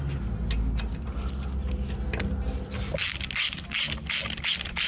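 Socket ratchet on a long extension driving a bolt into the Cruze's M32 transmission shift mechanism. After a low steady hum, it clicks in quick strokes, about three a second, from about three seconds in.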